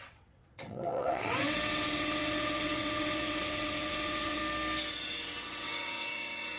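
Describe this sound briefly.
A few clicks and knocks of wood being handled.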